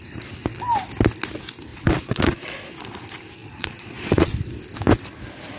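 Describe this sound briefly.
Small campfire of twigs and dry leaves crackling, with sharp snaps and pops at irregular intervals.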